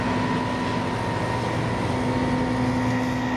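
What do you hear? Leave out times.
Combine harvesters and a tractor running at work, a steady heavy diesel drone with a high machine whine.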